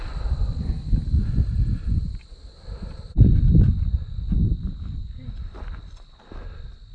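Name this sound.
wind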